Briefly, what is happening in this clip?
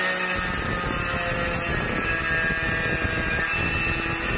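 Handheld electric tile cutter with a diamond blade running loud and steady, its motor whining as the blade grinds through a ceramic floor tile.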